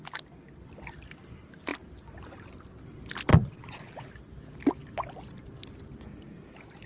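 Kayak being paddled on calm water: soft paddle strokes and water sounds, with a few light clicks and knocks from the paddle and hull, the sharpest about three and a half seconds in.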